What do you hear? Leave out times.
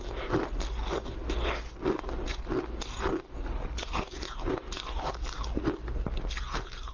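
A mouth biting and chewing refrozen ice: a dense, irregular run of sharp, crisp crunches as the frozen block is bitten and ground between the teeth.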